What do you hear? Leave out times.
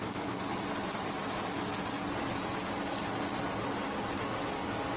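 Ground chicken and broccoli sizzling in a frying pan.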